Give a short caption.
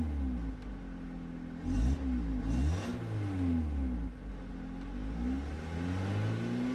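2011 Lotus Elise SC's supercharged 1.8-litre four-cylinder engine, heard from inside the cabin with the car standing still.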